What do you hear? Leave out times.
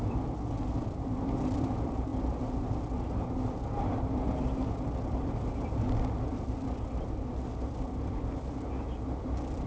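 Steady road and engine noise inside a moving car, picked up by a G1W dashcam's built-in microphone, with scattered faint crackles and hiss that come from the recorder itself.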